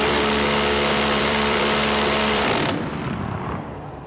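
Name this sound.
Gatling gun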